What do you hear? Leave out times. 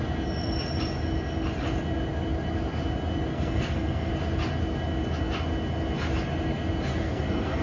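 BOXN open wagons of a freight train rolling past at close range.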